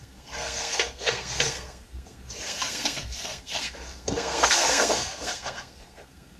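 A long steel rule and a pencil rubbing over a flat board as lines are ruled out. There are three scraping spells of about a second each: about a half, two and a half and four and a half seconds in.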